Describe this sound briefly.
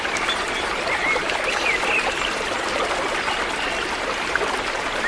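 Steady rushing of a flowing stream, like a nature-sound background track. A few brief wavering higher calls rise over it now and then.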